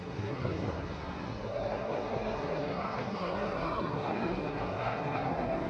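Jet engines of a Cathay Pacific Airbus A330-300, Rolls-Royce Trent 700 turbofans, at takeoff thrust as the airliner rotates and lifts off: a loud, steady rushing engine noise that grows louder about one and a half seconds in.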